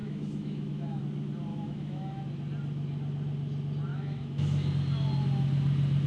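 Nissan 350Z's 3.5-litre V6 idling steadily, stepping louder about three-quarters of the way through.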